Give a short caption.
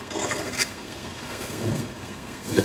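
A blade scraping and trimming masking tape on a painted metal part, in irregular scratchy strokes.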